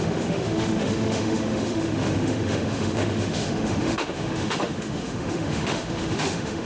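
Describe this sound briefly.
Diesel locomotive passing close by with its engine running steadily.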